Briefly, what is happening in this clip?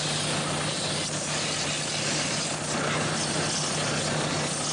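Compressed air hissing loudly from an air gun as the radiator and cooler stack of a John Deere 5100M tractor are blown clean, over a steady motor hum.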